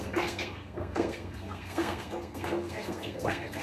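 Water splashing and sloshing in a plastic basin as hands scoop and wash in it, in repeated short splashes about two or three a second.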